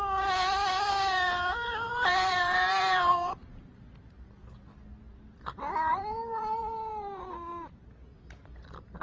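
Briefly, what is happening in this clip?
Domestic cat meowing loudly in long, drawn-out calls that waver up and down in pitch.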